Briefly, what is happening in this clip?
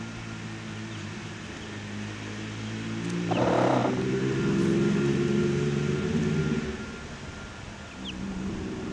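Dust-bathing hens murmuring with low, drawn-out clucks, with four short rustles as dust is flicked through their feathers.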